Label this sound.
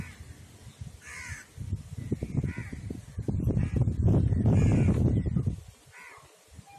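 crow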